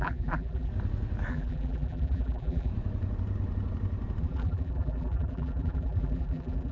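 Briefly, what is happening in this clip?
ATV engine running steadily, a continuous low pulsing rumble.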